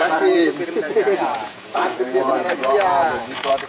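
Indistinct voices talking over a steady high-pitched hiss, with a few small clicks near the end.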